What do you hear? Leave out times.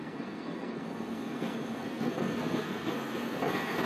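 An FS ALn 668 diesel railcar running past.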